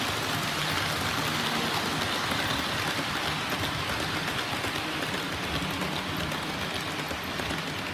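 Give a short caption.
HO-scale model train, a brown electric locomotive hauling blue sleeper coaches, running along the track.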